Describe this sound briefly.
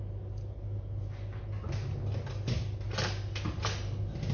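A peeled grapefruit having its white pith pulled off by hand and shaved with a Y-shaped vegetable peeler.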